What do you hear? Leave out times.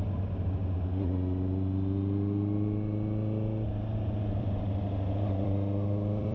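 Honda CB650R's inline-four engine running on the move, its pitch climbing and dropping back about half a dozen times with throttle and gear changes, over a steady rush of wind and road noise.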